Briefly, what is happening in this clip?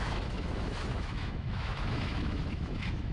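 Wind rushing over the camera microphone while skiing downhill, a loud, steady low buffeting.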